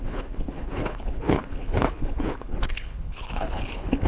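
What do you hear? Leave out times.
Close-miked biting and chewing of frozen ice chunks dusted with matcha powder.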